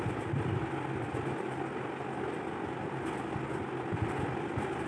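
Steady mechanical hum with an even noise over it and a low drone, broken by a few soft low thumps.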